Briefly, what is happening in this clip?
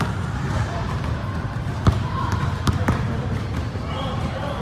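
Basketball bouncing on a hardwood gym court: single sharp bounces at irregular intervals, a few of them louder, over a steady low hum.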